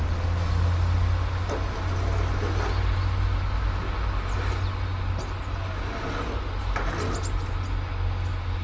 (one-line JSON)
{"title": "all the mornings of the ... - feb 10 2013 sun", "date": "2013-02-10 09:39:00", "latitude": "46.56", "longitude": "15.65", "altitude": "285", "timezone": "Europe/Ljubljana"}